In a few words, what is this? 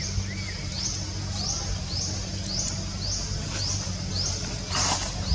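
animal call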